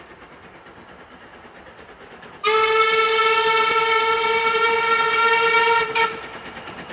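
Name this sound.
steam train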